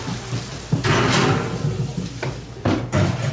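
Oven door opened and a cast iron skillet set inside with scraping and clatter, then the door shut with a knock about two and a half seconds in, over a steady low hum.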